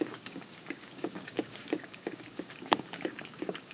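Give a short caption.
Cats eating wet cat food from glass bowls.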